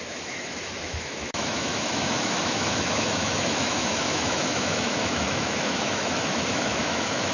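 Small rocky creek cascading over boulders: a steady rush of running water, which becomes louder and fuller about one and a half seconds in and drops out for an instant near the end.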